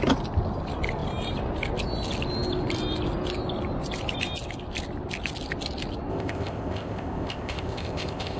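Scattered light clicks and ticks of fishing pliers working a hook out of a small hand-held tailor, over a low steady rumble.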